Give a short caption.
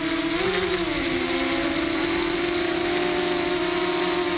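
FPV quadcopter's electric motors and propellers whining, heard through its onboard camera.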